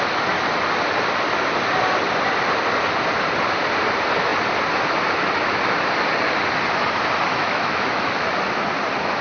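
Water rushing over a small rocky cascade into a pool: a steady, unbroken rush of white noise.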